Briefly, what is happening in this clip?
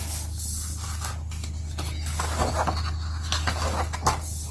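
Hardcover picture book being handled and its pages turned: soft paper rustling and brushing in short scratchy bits, over a low steady hum.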